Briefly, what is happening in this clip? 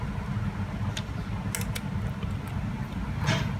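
A few light clicks and one brief soft rustle over a low steady hum.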